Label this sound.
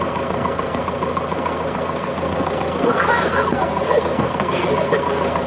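car engine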